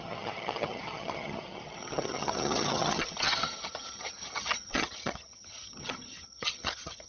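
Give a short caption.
Skateboard rolling on pavement.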